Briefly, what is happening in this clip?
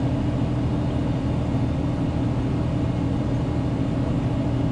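An engine runs steadily at one constant speed, a low, even drone.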